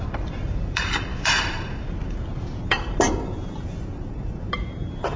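Plates and cutlery clinking during a meal: about six separate short clinks spread over several seconds, a faint metallic ring trailing after some of them.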